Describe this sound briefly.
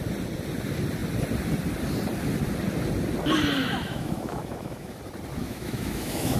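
Stormy sea surf breaking and washing against the rocks of a stone breakwater: a steady rush of waves, with wind buffeting the microphone.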